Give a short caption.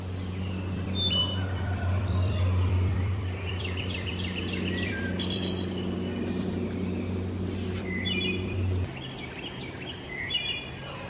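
Morning birdsong in woodland: several birds chirping and giving short, rapid trills again and again.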